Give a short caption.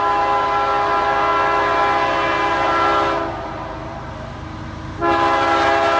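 CSX freight locomotive's horn sounding the grade-crossing signal: two long blasts, one short and a final long one, the last the loudest. After it the train rumbles steadily through the crossing, wheels clacking on the rails as the freight cars roll by.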